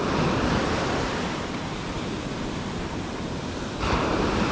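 Surf breaking and washing up the sand, with wind buffeting the microphone. A wave's wash swells louder about four seconds in.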